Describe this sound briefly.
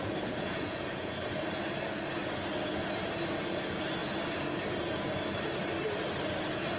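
Freight train passing close by.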